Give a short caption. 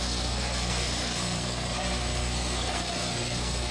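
Homebuilt quadcopter's four electric motors and propellers running at a steady whir while the craft sits on the grass on its first test run.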